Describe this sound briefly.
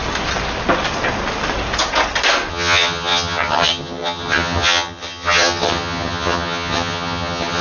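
Irregular light clicks, knocks and rattles of wiring and hoses being handled and moved about in a car's engine bay, over a low background rumble.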